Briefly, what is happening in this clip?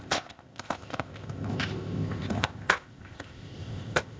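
Skateboard wheels rolling over concrete with a steady rumble.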